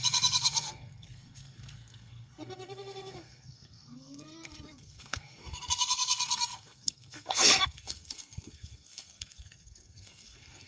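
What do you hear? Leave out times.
Goats bleating, about four wavering calls, some high and loud, others lower.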